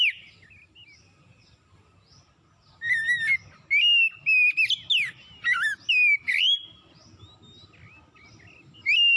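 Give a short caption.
Oriental magpie-robin singing.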